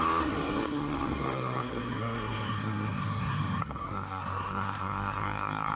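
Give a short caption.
KTM 390 Duke's single-cylinder engine through a Black Widow aftermarket exhaust, ridden hard on track.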